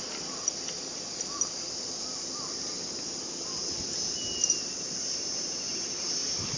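Steady high-pitched chorus of insects trilling outdoors, with a few faint short clicks and light rustling in the grass.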